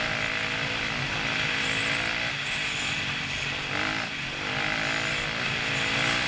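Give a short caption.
Enduro dirt bike engine heard from on board while riding a dirt track, the revs rising and falling again and again.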